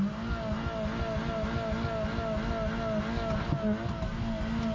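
Suzuki Samurai's engine revving up right at the start, then held at high revs. Its pitch wavers up and down in an even, quick rhythm.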